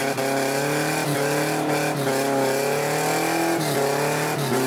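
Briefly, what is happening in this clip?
A car engine held at high revs while its tires spin in a smoky burnout, the revs surging up and down over and over.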